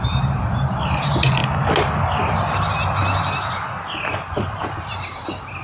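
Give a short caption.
Small birds chirping and twittering again and again in the background, over a low steady outdoor hum.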